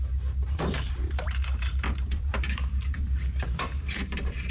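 Irregular light clicks and knocks from fishing tackle being handled in a metal jon boat as a bream is brought in, over a steady low rumble.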